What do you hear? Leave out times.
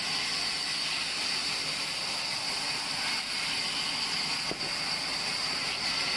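Large wood-cutting band saw running steadily: a constant mechanical hiss, with the blade running free as the log is brought up to it.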